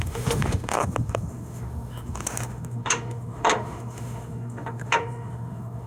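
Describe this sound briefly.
Metal clinks and rustling handling noise from hand tools and parts being worked under a go-kart: a few sharp, separate clanks, with a steady low hum underneath.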